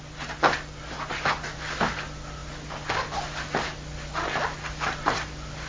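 Bare hands and feet tapping and shuffling on a foam mat, with gi cloth rustling, in a quick irregular series of soft taps, over a faint steady hum.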